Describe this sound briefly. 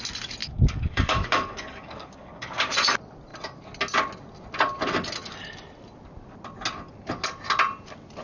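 Metal trailer-hitch hardware being handled.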